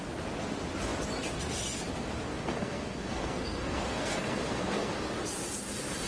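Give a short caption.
Freight cars of a passing freight train rolling by at speed: a steady rumble and clatter of steel wheels on rail, with thin high squealing tones from the wheels.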